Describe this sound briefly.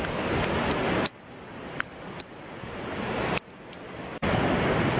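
Låtefossen twin waterfall and the river rapids below it: a loud, steady rush of falling water, with wind on the microphone.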